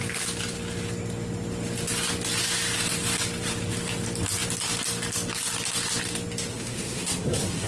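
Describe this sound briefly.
Pot of broth simmering on a gas burner: irregular bubbling over a steady low hum.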